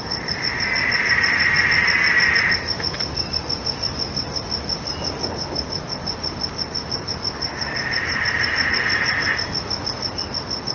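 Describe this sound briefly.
Night insects.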